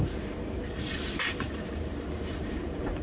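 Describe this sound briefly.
Hands kneading crumbly dough in a bowl: faint squishing and rustling.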